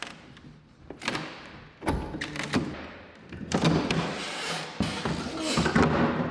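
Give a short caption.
Plywood shipping crate lid being pried open.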